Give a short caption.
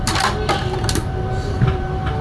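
A handful of sharp metallic clicks as a T-handle screwdriver is turned in a screw in a Stihl 440 chainsaw crankcase.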